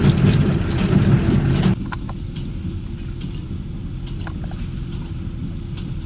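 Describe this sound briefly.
Tractor engine running steadily while driving a small square hay baler, with frequent sharp clicks and rattles from the baler's mechanism.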